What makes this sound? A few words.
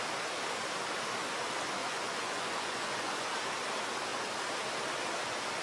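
ambient noise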